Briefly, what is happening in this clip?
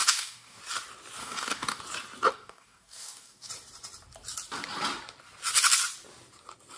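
Glitter and sequins shaken from plastic tubs into a glass baking dish, with irregular clicks and taps of the plastic containers being handled and opened.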